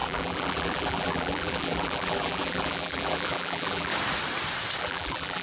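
Loud, steady rushing noise in the seconds after an explosion, as earth and debris rain down through the dust cloud.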